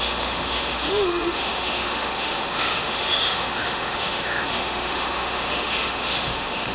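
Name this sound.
animal calls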